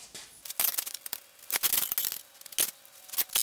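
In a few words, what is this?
scriber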